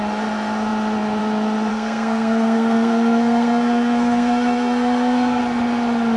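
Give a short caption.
2017 BMW S1000R's inline-four engine with an Akrapovic slip-on exhaust, heard onboard at speed and held at high revs with pitch climbing slowly.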